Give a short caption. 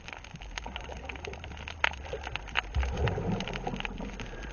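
Underwater ambience on a coral reef: a steady crackle of scattered sharp clicks.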